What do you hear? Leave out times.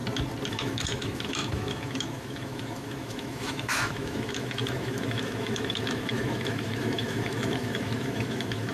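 Mini mill table being cranked along by its handwheel: a run of small, irregular clicks and rattles from the leadscrew and table slides.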